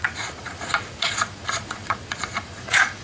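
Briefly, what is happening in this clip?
Irregular small clicks and taps of plastic and metal parts as the Sky-Watcher Star Adventurer tracker and its green clamp adapter are handled.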